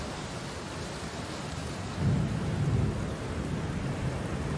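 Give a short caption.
Steady rain falling on plants.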